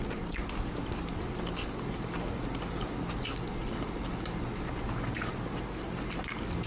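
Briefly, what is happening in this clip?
Two people eating close to the microphone: chewing, biting and smacking, with many scattered sharp wet mouth clicks over a steady low hum.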